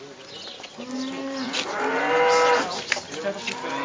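Cattle mooing: a long low moo starts about a second in and rises into a louder, higher call, then a second, shorter low moo comes near the end.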